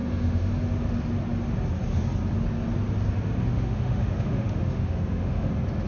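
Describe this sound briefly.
Interior sound of a Scania K230UB city bus on the move: its nine-litre five-cylinder diesel engine runs steadily under road and tyre noise inside the passenger cabin. The engine note steps in pitch a few times.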